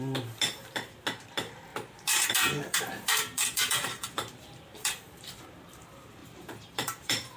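Hands massaging a raw whole chicken in marinade in a metal tray: wet squelching and short clicks from the meat and tray, thickest and loudest about two and a half to three and a half seconds in and again near the end.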